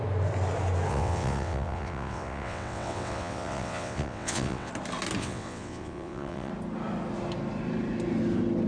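Two sharp clicks about halfway through as a wooden, glass-fronted overhead cabinet door is unlatched and lifted open, over a low hum.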